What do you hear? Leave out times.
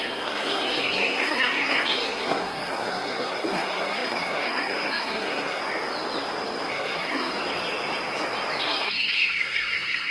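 Many small birds chirping and calling over a steady background noise, with a constant high thin tone.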